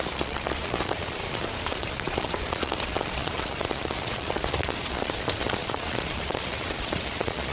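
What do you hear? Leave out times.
Heavy rain falling steadily on a tarp shelter overhead, a dense scatter of individual drops ticking through the even hiss.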